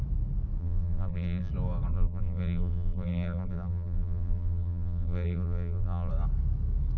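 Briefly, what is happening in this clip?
Steady low rumble of a moving car heard from inside the cabin: engine and road noise while driving in traffic, with a man talking in short stretches over it.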